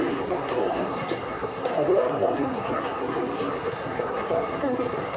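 Indistinct background voices chattering, with no clear words, and a few faint clicks.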